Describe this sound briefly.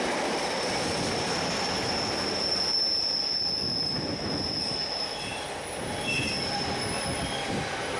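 Intermodal freight train of container flat wagons rolling steadily past: a continuous rumble of wheels on rail with repeated clicks over rail joints.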